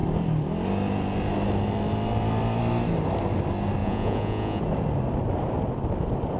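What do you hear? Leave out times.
Motorcycle engine running under way, its pitch rising and falling several times as the rider accelerates and shifts gears, over steady wind rush on the microphone.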